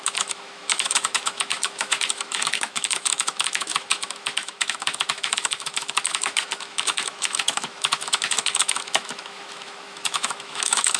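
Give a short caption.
Fast typing on a Razer BlackWidow 2013 mechanical keyboard.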